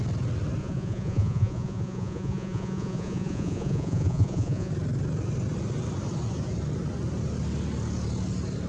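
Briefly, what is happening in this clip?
A steady, loud, low engine rumble with no break, with faint high squeaks over it now and then.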